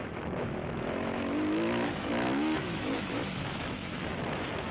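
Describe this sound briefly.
Motocross bike engine heard loud and close from the rider's own bike, revving up and dropping back over and over as it accelerates and slows around a dirt track.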